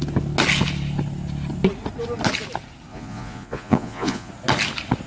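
Sharp cracks of a cricket bat striking a taped tennis ball, three loud hits about two seconds apart, with lighter knocks in between. A low steady hum runs under the first two seconds and stops.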